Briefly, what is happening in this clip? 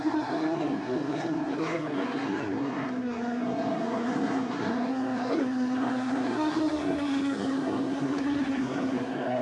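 Modified sedan race-car engines racing close together, revving hard and easing off through the corners, so the engine note keeps rising and falling.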